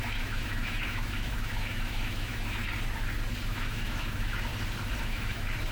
Lachania, Rhodos, Griechenland - Lahania, Rhodos, at night
Soundscape of Lahania village at 04:30 in the morning. Still dark, no sign of the dawn. Calm, no wind. Every now and then distant dogs, then all at once a distant aeroplane, cocks start crowing, a Scops Owl and some dogs join in. After a while all calms down again. Binaural recording. Artificial head microphone set up on the terasse. Microphone facing south east. Recorded with a Sound Devices 702 field recorder and a modified Crown - SASS setup incorporating two Sennheiser mkh 20 microphones.
Περιφέρεια Νοτίου Αιγαίου, Αποκεντρωμένη Διοίκηση Αιγαίου, Ελλάς, 23 October 2021